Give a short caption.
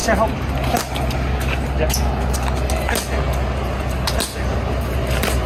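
Boxing gloves punching handheld punch paddles: sharp smacks at irregular intervals, often in quick combinations of two or three, over a steady low rumble.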